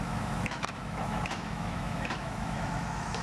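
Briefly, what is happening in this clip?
A heavy engine running steadily, a low drone under everything.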